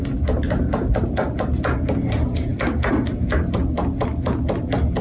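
A handheld object waved quickly as a fan to dry a watering eye, giving a fast, regular run of light flapping taps, about five a second.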